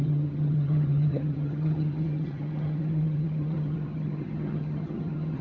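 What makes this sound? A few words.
vehicle engine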